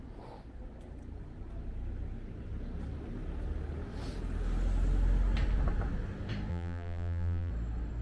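City street traffic: a motor vehicle's engine rumbling close by, swelling to its loudest about halfway through, with a short hiss a little before that.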